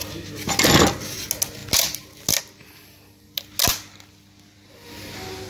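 A few sharp clicks and knocks, about five in under four seconds, irregularly spaced; the first is longer and rattling.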